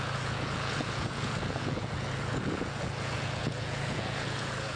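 Cessna 172 single-engine propeller plane's piston engine running steadily as the plane taxis.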